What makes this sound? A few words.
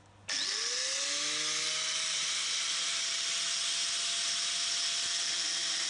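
angle grinder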